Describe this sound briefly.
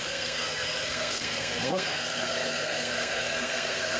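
Electric drill running steadily, spinning a brushed power-tool motor's armature while the edge of a hand file is held against its copper commutator to dress down the badly worn surface.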